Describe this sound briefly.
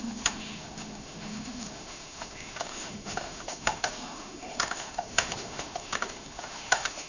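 Wire whisk beating a thick semolina and curd batter in a stainless steel bowl: faint wet stirring with irregular clicks of the wires against the bowl.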